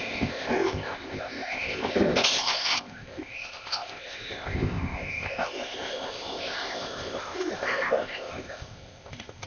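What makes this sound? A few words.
car horn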